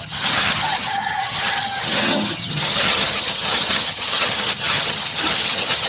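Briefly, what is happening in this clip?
Plastic bag rustling and crinkling as it is pulled down off a potted bougainvillea.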